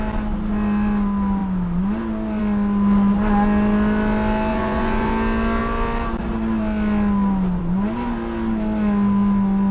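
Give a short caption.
Suzuki Swift Sport rally car's four-cylinder engine, heard from inside the cabin, held high in the revs at full stage pace.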